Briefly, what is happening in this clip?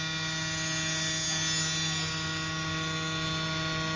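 WFL M60 CNC mill-turn machine milling a crankshaft pin: a steady machining whine of many held tones over a low hum.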